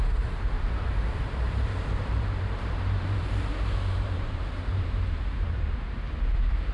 cologne, hansaring, unter bahnbrücke und haltestelle
unter bahnbrücke - verkehr, bahnüberfahrten, menschen
project: social ambiences/ listen to the people - in & outdoor nearfield recording